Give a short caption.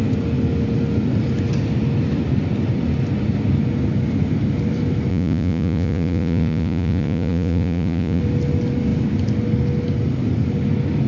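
Airbus A319-100 cabin noise heard from a window seat on approach: a loud, steady low rumble of the engines and rushing air.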